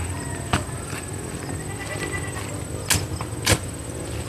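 A blade chopping through weed and grass stems: three sharp strikes about half a second apart, starting about three seconds in, after near silence with one faint tick.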